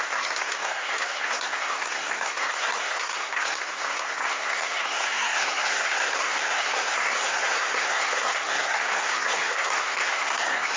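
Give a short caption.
Opera-house audience applauding after the orchestral finale ends: a dense, steady patter of many hands clapping.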